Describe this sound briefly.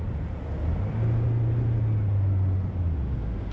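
Boat's outboard motor running under way, a low steady hum under heavy wind noise on the microphone.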